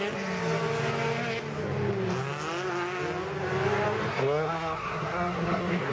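Several autocross cars' engines running hard at once, their pitch rising and falling repeatedly as the drivers accelerate and lift.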